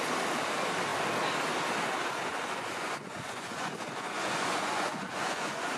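City street ambience: a steady wash of traffic noise from passing cars, with wind buffeting the microphone.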